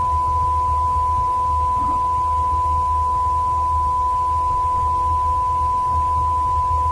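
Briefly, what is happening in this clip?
A steady, unbroken test tone at about 1 kHz over a faint low hum: placeholder audio standing in for a copyright-blocked video.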